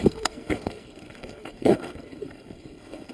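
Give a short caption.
Downhill mountain bike rattling and clattering over a rocky dirt trail, tyres on stones and loose dirt.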